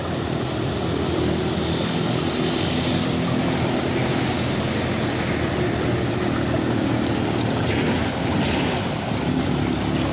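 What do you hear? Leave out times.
Water rushing steadily down a stone-lined channel and spilling over a small weir.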